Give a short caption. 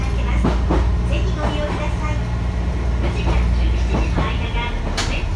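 Chikuho Electric Railway 3000-series electric car's nose-suspended (tsurikake) traction drive growling as the train runs, heard inside the car with the windows open. A steady low drone carries several sharp clicks.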